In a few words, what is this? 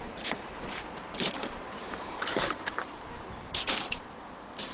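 sewing machine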